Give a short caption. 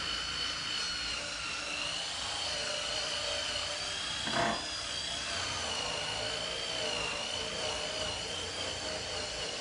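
Cordless drill spinning a scrub-pad attachment against a car's painted fender.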